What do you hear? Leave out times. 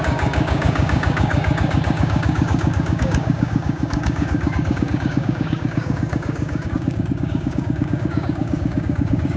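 Single-cylinder diesel engine of a two-wheel walking tractor running with a steady, even beat.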